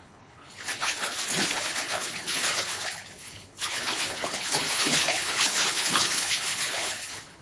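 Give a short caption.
Water splashing as a puppy paddles and stamps in a shallow plastic paddling pool.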